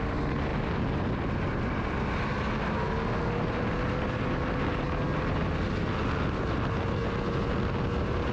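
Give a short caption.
A 2022 Ski-Doo Renegade 600R's two-stroke engine running at a steady cruising speed under way.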